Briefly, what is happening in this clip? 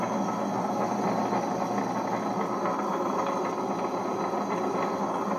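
Ultra Big Plus 2.5-litre tabletop wet grinder running empty: its motor spins the stainless-steel drum against two stones in a loud, steady mechanical whirr and rumble.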